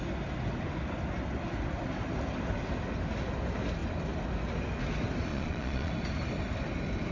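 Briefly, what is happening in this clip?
A long train of old carriages and freight wagons rolling slowly past, with a steady rumble and clatter of wheels on the rails and some wheel squeal.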